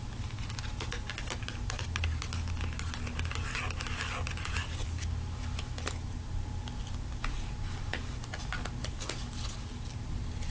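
Irregular sharp clicks and taps of long fingernails against trading cards as they are handled and flipped through, with a scratchy rustle of cards sliding against each other about three and a half seconds in, over a steady low hum of recording noise.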